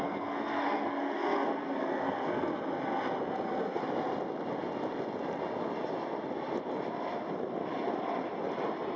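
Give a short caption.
Twin jet engines of an Airbus A300F freighter on final approach with gear down, a loud steady rush of jet noise with a faint whine as it flies low past.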